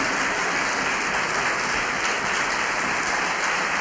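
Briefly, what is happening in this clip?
Concert audience applauding steadily after an orchestral piece ends.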